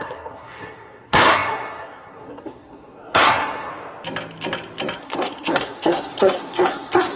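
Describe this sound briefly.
A mallet strikes a new ring gear three heavy blows, seating it onto the differential carrier.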